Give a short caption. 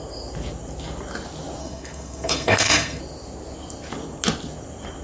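Kitchen knife cutting through a raw whole chicken on a wooden cutting board: quiet slicing with a few small clicks.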